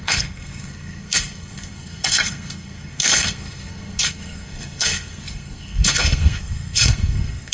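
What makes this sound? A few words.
hoe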